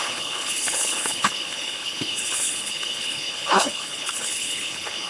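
Steady high-pitched chorus of night insects, several shrill tones held without a break. A sharp click cuts in about one and a half seconds in, and a short louder sound comes just before the four-second mark.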